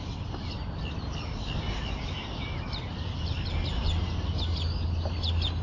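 Small birds chirping, a dense run of short high chirps that thickens in the second half, over a low steady rumble.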